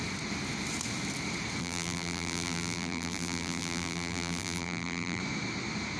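Stick welding on a steel crane rail: the electrode's arc sizzling steadily, breaking off about five seconds in.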